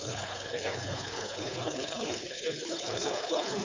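Indistinct voices of several people in a room, over a steady low hum and general background noise.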